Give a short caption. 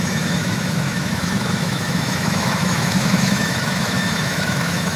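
Boeing CH-47 Chinook tandem-rotor army helicopter running on the ground with its rotors turning: a steady engine whine over a continuous rotor rush and low rumble.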